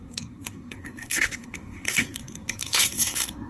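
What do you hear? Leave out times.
Long acrylic nails clicking and scratching on a small plastic jar of acrylic nail powder while picking at and peeling its paper inner seal: sharp clicks and short scratchy rips in several brief spurts.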